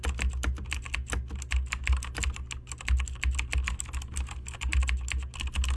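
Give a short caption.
Fast, irregular clicking of typing on keys, over a low steady hum.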